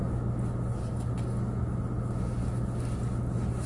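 Car running, heard from inside the cabin: a steady low hum with a soft rumble beneath it.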